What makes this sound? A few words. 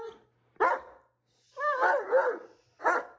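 dog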